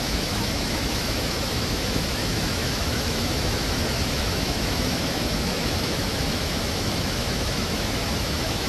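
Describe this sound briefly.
A steady, even rushing noise with no distinct events or pitch.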